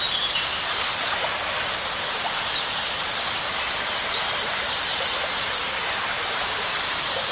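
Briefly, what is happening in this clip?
Small lake waves lapping and splashing steadily at the shore, with faint, brief bird chirps now and then.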